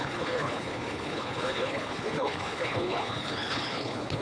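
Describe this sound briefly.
Distant, indistinct shouts and calls of players and spectators on an outdoor football pitch.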